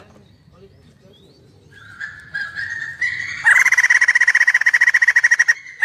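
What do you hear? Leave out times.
White-crested laughingthrush (poksay jambul) calling loudly.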